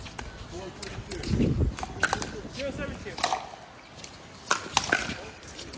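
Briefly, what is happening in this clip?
Pickleball play: irregular sharp pops of paddles striking the plastic ball and the ball bouncing on the court, with players' voices at times.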